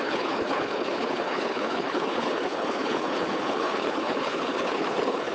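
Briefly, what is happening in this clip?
Motorbike engine running steadily as it carries the rider up a mountain road, under a constant rush of riding wind on the microphone.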